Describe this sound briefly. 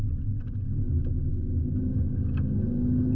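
Ford Mustang GT convertible's V8 engine and exhaust heard from the open car while driving, the engine note climbing and falling several times as it accelerates and eases off.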